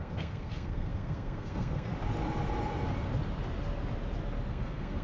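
Steady low rumble of street traffic and wind, heard from a bicycle riding through city streets, with a few faint high chirps about halfway through.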